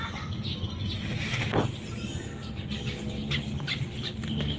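Kitchen knife worked into a young ficus stem to split it: one sharp click about two seconds in, then a few lighter clicks and scrapes.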